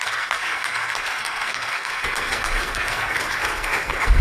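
Audience applauding: a few sharp, close claps at first, then steady clapping from a crowd. A loud low thud comes near the end.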